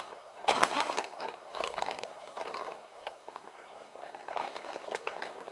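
Plastic mailer bag crinkling in irregular bursts as a cat pokes its head into it and paws at it.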